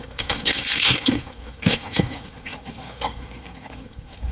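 Packaging rustling and crinkling in a few short scratchy bursts as items are handled, thinning out to a couple of faint clicks in the second half.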